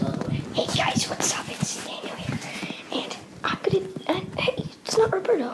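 A boy whispering close to the microphone, with a few softly voiced words in the second half.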